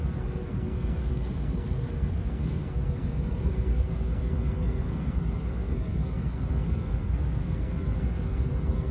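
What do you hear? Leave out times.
Airbus A321-200 jet engines heard from inside the cabin over the wing: a steady low rumble with whining tones as the airliner rolls slowly on the runway.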